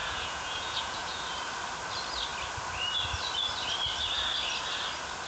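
Small birds chirping and twittering, faint and ongoing, with a few dull low thumps on the microphone, the loudest about three seconds in.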